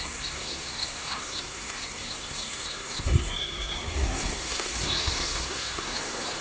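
Eggplant patties sizzling in hot oil, with an insect chirping steadily about four times a second and a few short bird calls near the middle. A soft knock comes about three seconds in.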